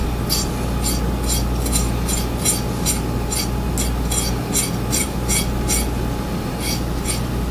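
Kitchen knife blade scraping the roots of young radishes (yeolmu) clean in short, regular strokes, about three a second, over a steady low hum.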